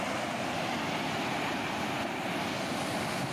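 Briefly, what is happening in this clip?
Muddy floodwater surging through the opened gates of a canal headworks and churning past brick piers, a loud, steady rushing torrent.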